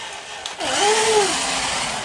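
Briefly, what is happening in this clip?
Small electric drive motors and gears of remote-control bumper cars whirring as they drive on a hard floor. The motor pitch rises and falls as the throttle is worked.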